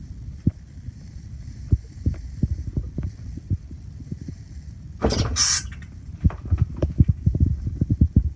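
Handling noise from a handheld phone: irregular low knocks and thumps, with a short rustling burst about five seconds in.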